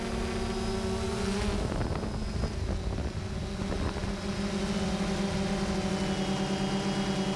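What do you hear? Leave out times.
Quadcopter drone's motors and propellers whining steadily, close to the microphone, in several pitches that drift as the drone manoeuvres. Wind rushes over the microphone a few times.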